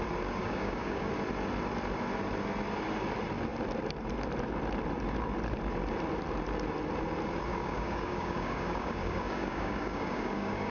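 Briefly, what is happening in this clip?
Sport Modified dirt-track race car's V8 engine, heard from inside the cockpit, running steadily at part throttle with small rises and falls in pitch as the car rolls slowly in the pack.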